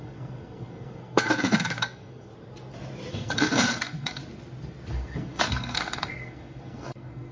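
Aluminium pressure cooker lid clanking against the pot as it is put on and closed: three bursts of metallic clatter a couple of seconds apart, each with a short ring, over a steady low hum.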